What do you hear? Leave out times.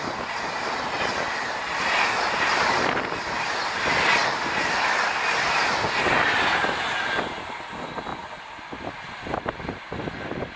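Rajdhani Express passenger coaches passing at about 130 km/h.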